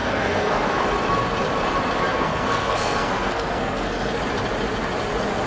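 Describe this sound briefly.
Steady din of a CRT picture-tube production line: conveyor and machinery running.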